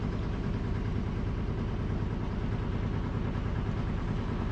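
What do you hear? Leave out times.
Boat engine running steadily under way, a constant low drone.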